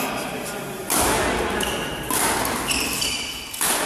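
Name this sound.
badminton racket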